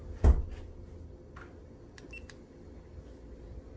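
Handling noise from a GoPro Hero 8 held in the hand: one sharp knock about half a second in, then a few faint clicks and taps.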